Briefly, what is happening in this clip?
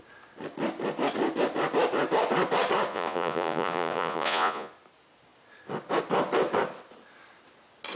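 A keyhole saw's blade rasping back and forth through the toe of a worn leather Justin boot in several bouts of quick strokes with short pauses between them.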